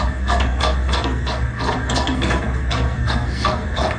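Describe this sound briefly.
Small metal clicks and taps of a bolt being fitted by hand into the rail's bracket.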